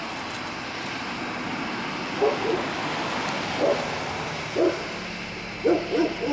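A dog barking: a string of about nine short barks beginning about two and a half seconds in, coming quicker near the end, over a steady chirping of insects.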